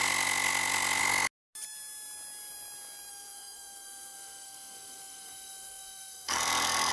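A portable rechargeable electric tire inflator's motor and pump run with a loud, steady, high-pitched buzz while filling a mountain bike tire toward a set 33 PSI. About a second in, the sound cuts out abruptly. A quieter stretch follows with a whine that falls slowly in pitch, and the loud buzz returns near the end.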